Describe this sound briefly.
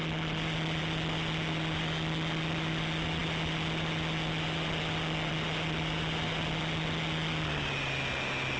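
RC Super Cub LP float plane's electric motor and propeller heard from an onboard camera: a loud, steady drone with a high whine over rushing wind noise.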